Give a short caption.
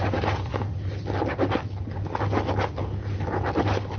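Hands squeezing and mashing soaked Medicare White bar soap in thick lather, making wet, crackly squishes.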